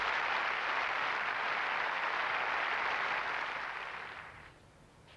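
Stadium crowd applauding after a point, steady at first, then fading out about four and a half seconds in.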